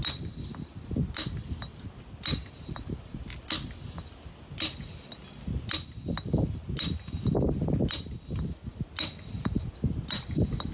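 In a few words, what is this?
hammer and chisel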